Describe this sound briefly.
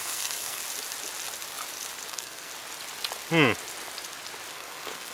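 Steady patter of rain falling in woodland, with scattered faint ticks.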